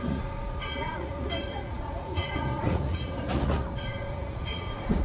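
Steam locomotive's bell ringing in slow, even strokes, roughly one every three-quarters of a second, over the low rumble of the standing locomotive. A heavy low thud comes about five seconds in.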